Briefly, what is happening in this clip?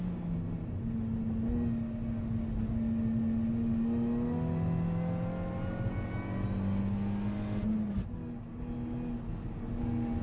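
Nissan 370Z race car's 3.7-litre V6, heard from inside the cabin at racing speed. The engine note climbs and drops again and again as it runs through the gears and brakes for corners.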